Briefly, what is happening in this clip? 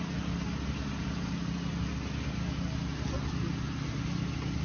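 A concrete mixer truck's diesel engine runs steadily while the truck discharges concrete down its chute.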